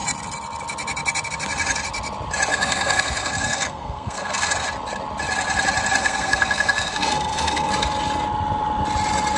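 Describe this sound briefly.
A wood lathe spinning a bamboo section while a hand-held turning tool cuts into it.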